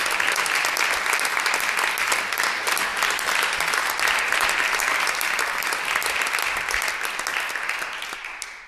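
Audience applause, a dense patter with some single sharp claps standing out, dying away over the last second or so.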